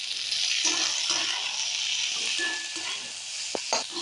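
Chopped onions sizzling as they fry in a pan, stirred and scraped with a spatula from about a second in, with two sharp knocks of the spatula against the pan near the end.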